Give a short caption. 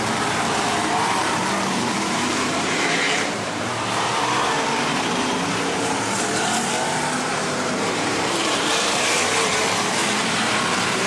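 A pack of BRISCA F1 stock cars' V8 engines racing, the engine notes rising and falling again and again as the cars accelerate out of and lift into the corners and pass by.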